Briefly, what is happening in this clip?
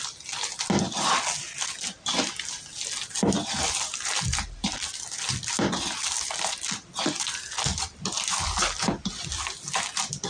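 Bare hand kneading mashed potato mixed with egg and chopped herbs in a ceramic bowl.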